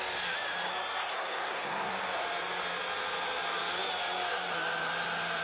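Milwaukee M12 Hatchet 6-inch 12-volt cordless pruning saw running under load, its chain cutting through a log: a steady electric motor whine over the rasp of the chain in the wood. The motor note sags slightly about two-thirds of the way through as the cut loads it.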